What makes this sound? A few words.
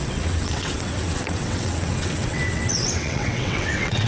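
ambience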